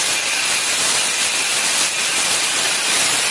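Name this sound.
angle grinder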